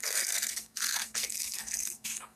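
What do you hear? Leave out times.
Scissors cutting through a sheet of brown paper: a run of irregular short snips and paper rustles.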